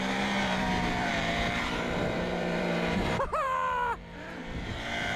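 Can-Am ATV engine running steadily under throttle while riding through deep snow. A short high-pitched sweep is heard about three and a half seconds in, and the engine eases off briefly just after four seconds before pulling again.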